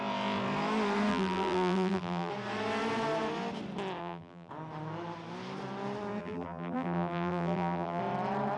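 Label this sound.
race car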